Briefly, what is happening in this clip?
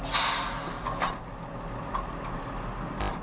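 Farm tractor's diesel engine running, heard from inside the cab as the tractor is driven, its note shifting up and down.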